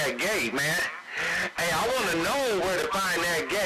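Voices coming over a CB radio, garbled and unintelligible, over steady radio hiss, with a short break in the talk about a second in.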